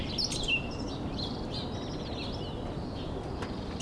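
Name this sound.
bird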